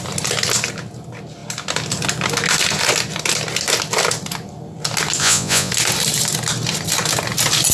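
A plastic sugar bag crinkling in irregular bursts as it is handled and emptied over the pot, with brief pauses.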